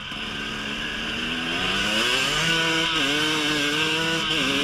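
KTM 300 EXC two-stroke single-cylinder dirt bike engine accelerating, its pitch rising over the first two and a half seconds, then holding steady with two brief dips in pitch.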